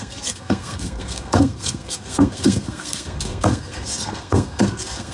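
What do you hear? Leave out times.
Fish being chopped up with a blade: about ten sharp chops at an uneven pace, some coming in quick pairs.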